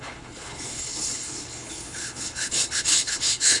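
A person breathing close to the microphone, ending in a quick run of short breathy puffs, about six a second, for a second and a half near the end.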